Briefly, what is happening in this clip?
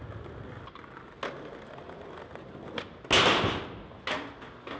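Skateboard sounds.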